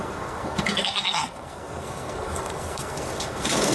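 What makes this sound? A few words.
chicken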